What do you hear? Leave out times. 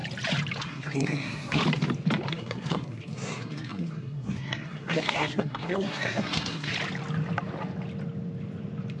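A hooked freshwater drum (sheephead) splashing at the surface beside a boat, with water lapping and trickling, and irregular short splashes over a steady low hum.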